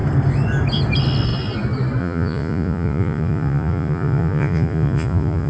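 A bird gives a short call about a second in, over a steady low rumble of outdoor background noise, with a few faint clicks near the end.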